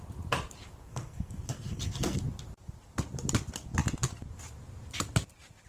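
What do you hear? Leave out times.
Handheld camera handling noise outdoors: scattered clicks, knocks and crackling rustle as the camera is carried about.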